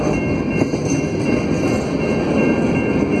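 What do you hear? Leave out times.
Freight train cars rolling steadily past over a level crossing: the continuous noise of steel wheels on the rails, with a thin steady high tone over it.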